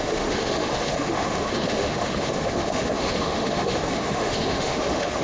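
Small rocky forest stream running over stones: a steady, even rush of water.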